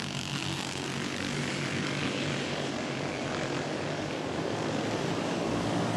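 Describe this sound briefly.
Several racing go-kart engines buzzing at high revs together, the pitch rising and falling as the karts pass and come off the turns.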